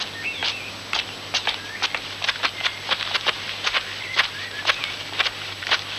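Footsteps of two people walking on outdoor stone steps: a run of quick, sharp steps, about four a second. A few short high chirps and a low steady hum sit beneath them.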